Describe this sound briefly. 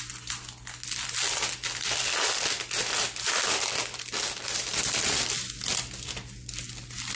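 Clear plastic bags of diamond-painting drills crinkling as they are handled and flipped over, in irregular bursts with short pauses.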